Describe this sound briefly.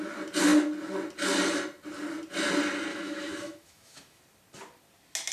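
Hishiki Japanese rip saw cutting a dovetail pin.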